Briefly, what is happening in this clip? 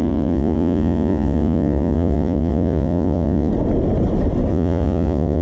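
Yamaha YZ250 two-stroke dirt bike engine running steadily under throttle as it is ridden over rough ground, heard from on the bike.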